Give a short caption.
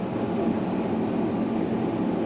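Tram running along its track: a steady rolling rumble with a constant hum, broken by occasional sharp clicks from the wheels and track.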